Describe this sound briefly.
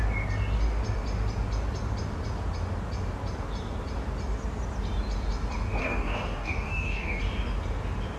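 Outdoor night ambience.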